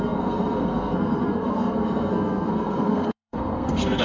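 Steady road and engine noise inside a moving car's cabin, with a faint steady hum. It drops out to silence for a moment near the end.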